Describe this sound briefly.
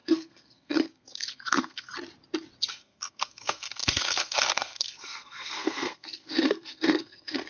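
Hard ice being crunched and chewed in the mouth.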